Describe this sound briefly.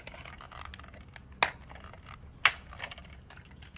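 Handling of a plastic toy dump truck.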